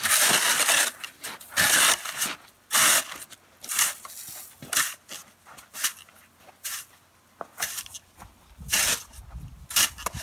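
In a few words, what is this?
snow shovel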